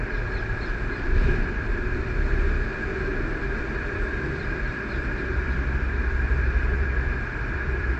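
Steady background noise: a low rumble with a constant high, thin hum over it, and no distinct calls or knocks.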